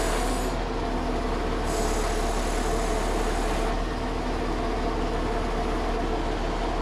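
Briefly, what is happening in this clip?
Timber truck's diesel engine running steadily under way.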